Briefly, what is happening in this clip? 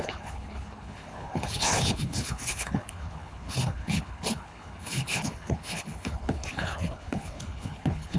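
Paper being scratched and rubbed in many irregular short strokes, as with a pencil working over a drawing or sheets of drawing paper being handled.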